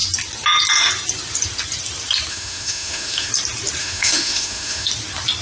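Raw onion wedges frying in hot oil in a pan: a faint, soft sizzle with scattered small pops, and a brief louder sound a little under a second in.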